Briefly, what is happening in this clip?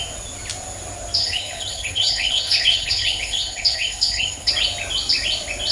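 Birds chirping.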